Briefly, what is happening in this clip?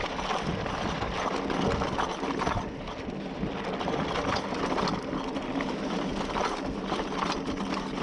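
Scott Spark 960 mountain bike rattling over a rocky dirt trail: a steady clatter of tyres on loose stones, with the shaken frame and a loose tool bag rattling along.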